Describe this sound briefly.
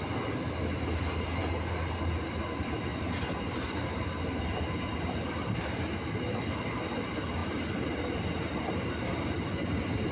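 Long freight train of hopper wagons rolling past, a steady rumble of steel wheels on rail with a few clanks over the rail joints and thin steady high tones above it.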